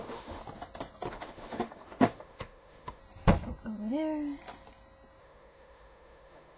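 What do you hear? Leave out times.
Hands unpacking a toy from its cardboard box and clear plastic bag.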